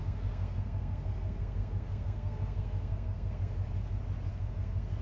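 Steady low machinery hum of a ship under way, with a deep even drone and fainter higher tones above it.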